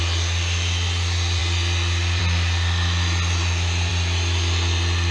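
Harbor Freight dual-action polisher running steadily on a pad against boat gel coat, compounding light oxidation: a loud, even motor hum with a hiss over it. It cuts off abruptly near the end.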